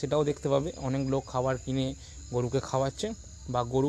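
A man talking nearby in short phrases, with a steady thin high-pitched whine in the background.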